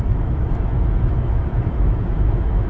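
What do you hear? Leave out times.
Steady low road and engine rumble heard from inside the cabin of a Maruti Suzuki Baleno being driven.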